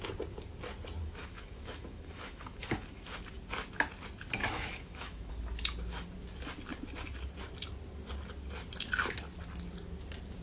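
Close-miked chewing of a mouthful of fresh vegetable salad, with soft crunches and wet mouth sounds, and a few light clicks of the fork in the bowls.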